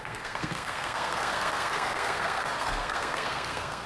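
Audience applauding, swelling over the first couple of seconds and tapering off near the end.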